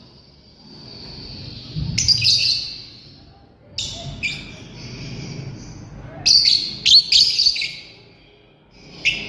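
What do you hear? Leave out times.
Lovebirds calling.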